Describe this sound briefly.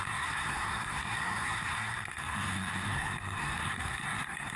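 IMCA dirt-track stock car's V8 engine running hard at race speed, heard from inside the cockpit, steady throughout over a constant rattle of the car.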